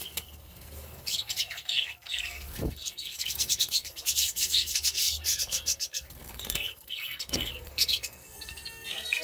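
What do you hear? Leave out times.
Budgerigars chattering and chirping, with wing flaps as birds fly in and rustling clicks as they work at a handful of parsley.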